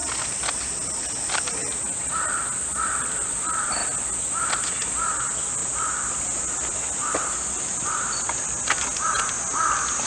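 A crow cawing over and over, a short call about every half second or so, starting about one and a half seconds in, over a steady high-pitched insect buzz.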